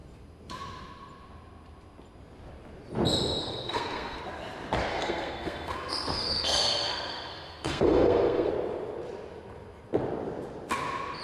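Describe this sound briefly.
Real tennis rally in an enclosed court: rackets striking the hard, cloth-covered ball, and the ball knocking off the walls, floor and penthouse roof, each knock echoing round the court.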